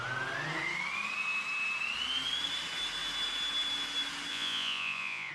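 Twin DYS 3530 1700 KV brushless motors spinning the same-direction propellers of a 3D-printed 100 mm electric ducted fan on a 4S battery. A whine over a rush of air rises in pitch as the throttle comes up, holds at full speed for about a second and a half, then falls as the throttle comes back near the end. It makes a lot of noise for little thrust, which the builder puts down to turbulent flow between the co-rotating propellers.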